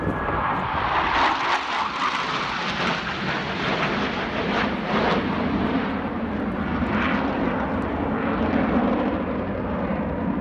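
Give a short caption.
Jet engine noise from the Blue Angels' four F/A-18 Hornets flying in diamond formation as they climb into a vertical.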